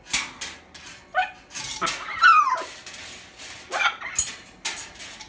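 Rubygold macaw calling: a series of short, loud squawks and calls, some sliding up or down in pitch, with brief gaps between them.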